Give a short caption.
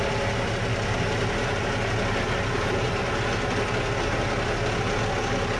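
Tractor-trailer truck's diesel engine running steadily as the rig creeps forward at low speed, with a steady hum throughout.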